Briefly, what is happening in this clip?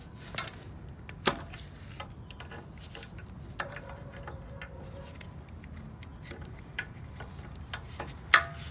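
Irregular sharp metallic clicks and clinks of vice grips on the oil drain plug of a Briggs & Stratton engine as the plug is worked loose, over a low steady rumble.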